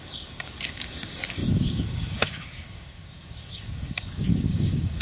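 A golf ball struck once with a 9-iron, a single sharp crack about two seconds in. Wind rumbles on the microphone in two gusts, and birds chirp faintly.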